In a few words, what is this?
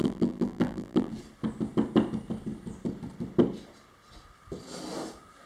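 stick tapping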